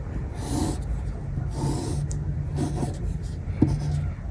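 Mechanical pencil drawing on paper: faint strokes scratching in short runs, with one light tick a little before the end.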